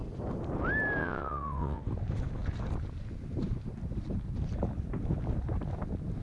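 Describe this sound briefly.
Strong wind buffeting the action camera's microphone in a heavy, gusting low rumble.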